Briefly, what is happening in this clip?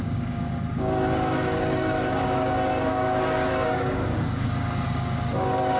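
CSX diesel freight locomotives sounding their air horns for a grade crossing. The intermodal train blows long blasts over its engine and rolling cars, the horn's pitch dropping as the locomotive passes.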